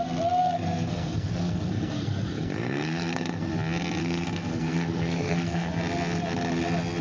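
Sport motorcycle engine running, then revving up about three seconds in and holding at high revs during a stunt.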